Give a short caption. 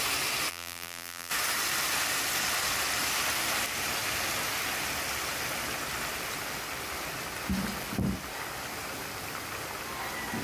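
Spoonfuls of sweet-leaf (pucuk manis) fritter batter dropping into hot oil in a frying pan and sizzling.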